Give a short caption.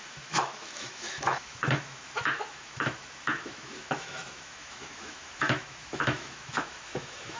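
Large kitchen knife chopping raw meat on a wooden cutting board.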